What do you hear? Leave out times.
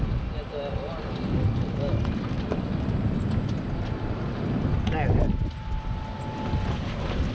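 Steady wind buffeting the microphone over the rumble of a golf cart rolling along pavement.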